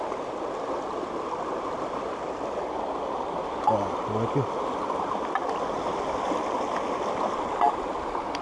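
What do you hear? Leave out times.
Shallow creek running over stones, a steady rush of water.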